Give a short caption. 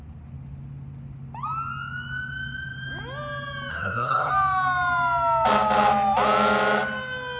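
Fire engine siren sweeping over and over, each cycle a quick rise and a slow fall.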